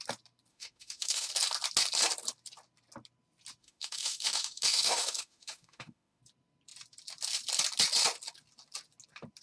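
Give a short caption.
Foil hockey-card pack wrappers (Upper Deck Trilogy) being torn open and crinkled by hand.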